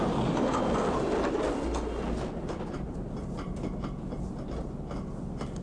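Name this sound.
footsteps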